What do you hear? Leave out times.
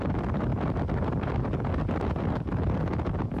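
Wind rushing over the microphone of a moving motorbike, with the bike's engine and road noise rumbling underneath.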